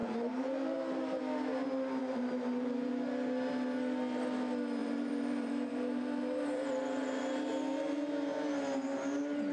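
Super street drag bike doing a burnout: the engine is held at a steady high rev, rising slightly about half a second in, while the rear treaded tyre spins and smokes on the track.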